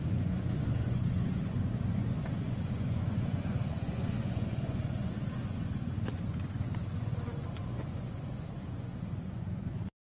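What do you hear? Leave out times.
Insects buzzing steadily.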